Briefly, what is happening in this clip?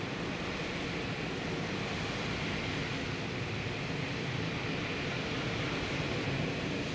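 AV-8B Harrier II's Pegasus vectored-thrust turbofan running at hover power: a loud, steady jet noise with a strong high whine.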